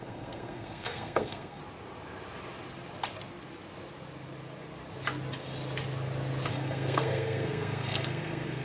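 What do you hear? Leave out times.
Kitchen knife chopping spring onions on a wooden chopping board: sharp chops at irregular spacing, about ten in all, over a steady low hum.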